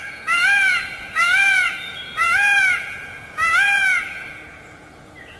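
Peacock calling: a run of five short calls about a second apart, each rising then falling in pitch, followed by a pause near the end.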